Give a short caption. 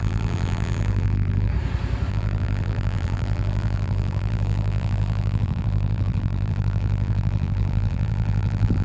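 Engine of a remote-controlled crawler slope mower running steadily as the machine drives on its rubber tracks across concrete.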